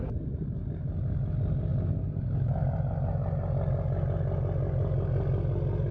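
Chevrolet Silverado's Duramax turbodiesel engine running steadily, with a fast low pulsing from the exhaust.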